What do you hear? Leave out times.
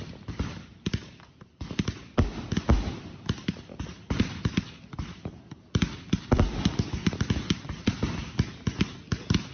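Fireworks display.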